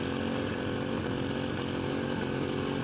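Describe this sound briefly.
Sport-bike engines in a large group ride, heard from one of the bikes at speed.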